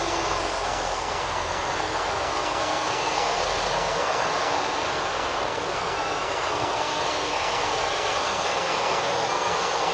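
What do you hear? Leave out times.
TransPennine Express Class 185 diesel multiple unit (185107) arriving and rolling slowly along the platform as it draws to a stop, its diesel engines running under the cars.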